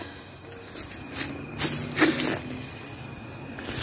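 Handling noise from a phone camera brushing against clothing: soft rustling, with a few brief scuffs in the middle.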